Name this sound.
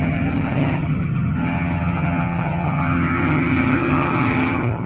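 motorcycle engine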